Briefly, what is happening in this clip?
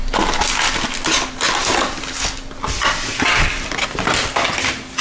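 Handling noise from a cardboard trading-card hobby box being opened and its foil-wrapped packs pulled out and set down: irregular rustling, crinkling, scraping and light taps.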